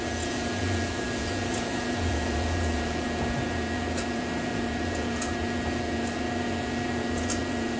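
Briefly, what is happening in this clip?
Pliers working a broken exhaust manifold bolt loose from an LS aluminium cylinder head: a handful of sharp metallic clicks and knocks.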